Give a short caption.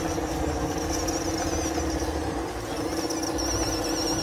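Electric drive motors and gearboxes of an RC toy crawler bulldozer whining as it pushes dirt with its blade.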